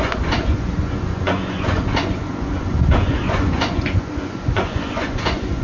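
Motorised baby swing ticking and clicking faintly as it rocks, the clicks coming in small groups about every second and a half in time with the swing's motion.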